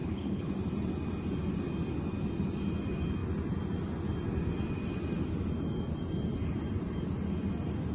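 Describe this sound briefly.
Steady drone of turbine-type ground power running for the parked Avro Vulcan XL426 during its preflight demonstration, with a faint high whine that comes and goes.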